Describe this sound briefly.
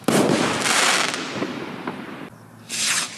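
Tai Pan Afterburner firework rockets going off one after another.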